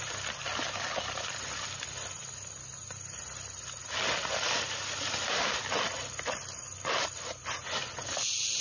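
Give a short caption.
Rustling and footsteps.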